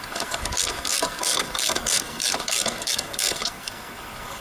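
A ratchet wrench working a bolt on the miter saw's bracket, loosening it to take the part off. It makes about ten quick ratcheting strokes, roughly three a second, which stop about a second before the end.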